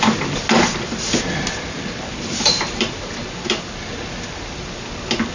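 A few scattered, sharp clicks and taps from a hand working a computer at a desk, the loudest about half a second in, over quiet room tone.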